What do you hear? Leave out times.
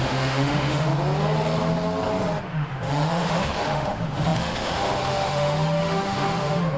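Several demolition derby cars' engines revving over and over, each rising and falling in pitch, over a steady low drone of engines.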